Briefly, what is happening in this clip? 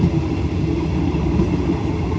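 Train running along the track: a steady low rumble of wheels on rails, with a few faint clicks.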